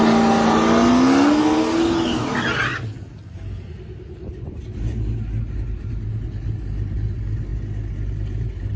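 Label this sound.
car engine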